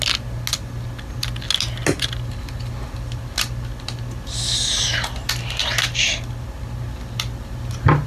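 Sharp plastic clicks of a Transformers action figure's joints and parts being worked by hand while it is transformed, scattered irregularly, with a short scraping rustle about four and a half seconds in and a dull thump near the end.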